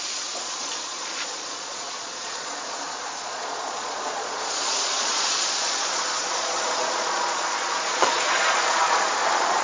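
Beef tomahawk steaks sizzling as they are laid on the hot cast-iron grate of a charcoal kettle grill. The hiss starts as the first steak goes down and grows louder as more meat goes on, with one short tap near the end.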